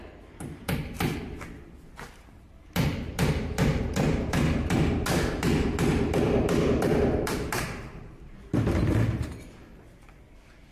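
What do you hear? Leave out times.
Hammer driving nails into the wall to fix PVC electrical conduit.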